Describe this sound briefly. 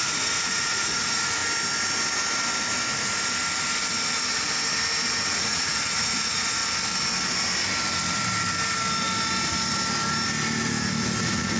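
Electric hand drill running with a steady high whine while drilling into the sheet-steel cabinet of an egg incubator.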